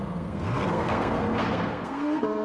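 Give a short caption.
Lamborghini engines, an Aventador V12 and a Urus V8, revving hard and accelerating in a quick series of cuts, the pitch climbing and falling with each rev.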